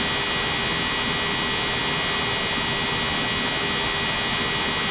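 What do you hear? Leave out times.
Steady electrical hum and hiss of the recording setup, with no speech.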